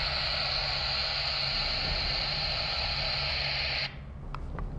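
Spirit box (a radio that sweeps through stations) giving out steady, loud radio static, which cuts off suddenly about four seconds in; two faint clicks follow.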